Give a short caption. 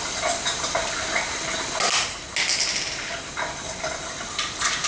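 Handling of small objects, with a plastic pill bottle in hand.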